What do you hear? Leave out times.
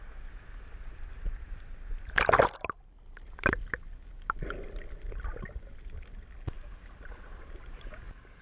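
Sea water sloshing and gurgling around a camera held at the surface while snorkelling, muffled as it dips under and comes back up. Several sudden splashes break through.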